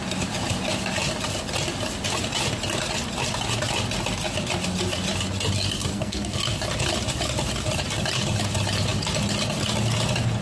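Wire whisk beating eggs and sugar in a mixing bowl: a rapid, steady clicking and rattling of the wires against the bowl, stopping about a second before the end.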